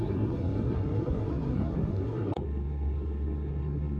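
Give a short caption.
A car's engine and road noise heard from inside the cabin while driving.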